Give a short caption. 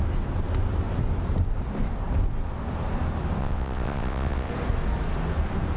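Steady road noise of a moving car with wind rumbling on the microphone, a continuous low roar with no distinct events.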